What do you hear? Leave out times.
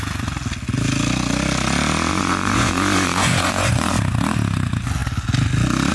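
Motocross bike engine being ridden, its revs rising and falling repeatedly.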